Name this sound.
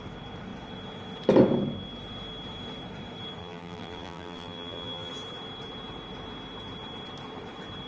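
mortar and pestle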